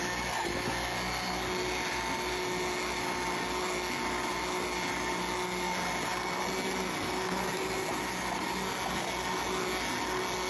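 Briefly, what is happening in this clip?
Immersion blender running in a saucepan of kabocha squash soup, puréeing it: a steady motor whine with sharp clicks now and then.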